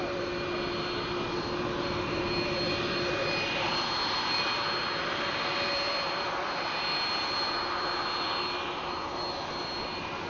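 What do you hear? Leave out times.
Jet airliner engines running, a loud, steady rushing noise with constant whining tones held throughout.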